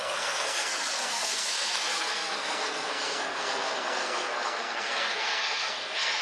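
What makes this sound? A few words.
jet turbine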